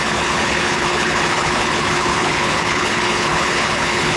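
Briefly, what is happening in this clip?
Workshop machinery running steadily.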